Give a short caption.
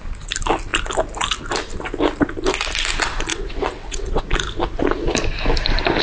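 A person biting and chewing raw marinated prawns and raw red onion, close to a lapel microphone, with many crisp crunches throughout.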